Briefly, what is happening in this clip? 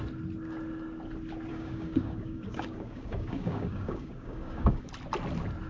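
Offshore fishing boat: water slapping against the hull and wind on the microphone over a steady hum.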